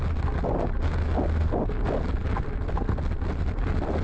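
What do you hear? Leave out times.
Mountain bike ridden along a forest dirt trail, heard through a bike-mounted action camera: heavy wind buffeting on the microphone, a low rumble and irregular knocks and rattles as the bike goes over rough ground.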